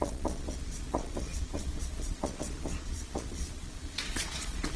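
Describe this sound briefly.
Dry-erase marker writing on a whiteboard: an irregular run of short strokes and taps as letters are written out.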